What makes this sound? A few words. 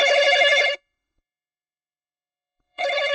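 telephone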